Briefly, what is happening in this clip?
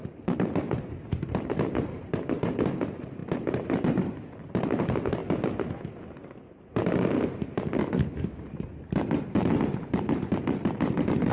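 Fireworks display: aerial shells and salutes bursting in rapid, dense barrages of bangs and crackling, with a couple of brief lulls between volleys.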